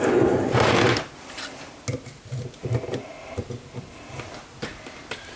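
A metal tractor part being handled on a wooden workbench: a short scrape about a second in, then a few light knocks and clicks.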